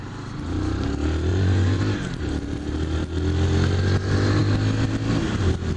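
Honda CG 150 Fan's single-cylinder four-stroke engine accelerating. Its pitch climbs from about a second in, drops back and climbs again a few times as it goes up through the gears.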